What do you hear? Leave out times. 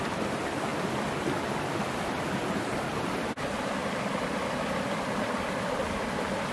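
A shallow, rocky mountain stream running over stones: a steady rushing of water.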